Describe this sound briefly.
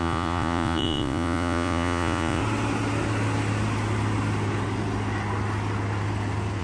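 Road traffic rounding a hairpin bend: heavy truck and other vehicle engines running as they pass.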